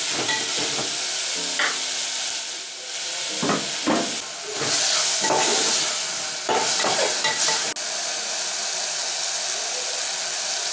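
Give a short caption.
Beef and onions sizzling as they fry in a metal pot, stirred with a spoon that scrapes and knocks against the pot many times, some knocks ringing briefly.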